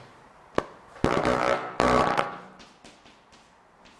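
Chalk writing on a blackboard: a sharp tap as the chalk meets the board, then two scratchy strokes of about half a second each.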